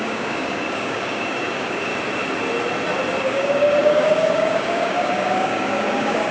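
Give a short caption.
KORAIL Airport Railroad electric train heard from inside the car as it pulls out of a station: the traction motors' whine climbs steadily in pitch as the train gathers speed, over continuous wheel and track rumble.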